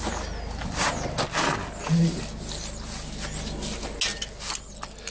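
Scattered metal clicks and clinks of a steel trailer hitch lock being handled on the coupling as its holes are lined up for the padlock, with the sharpest click about four seconds in.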